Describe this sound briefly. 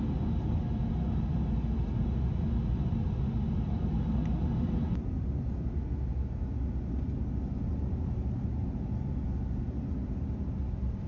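Steady low rumble of engine and airflow noise inside the cabin of an Airbus A350-900 with Rolls-Royce Trent XWB engines, first in the climb just after takeoff.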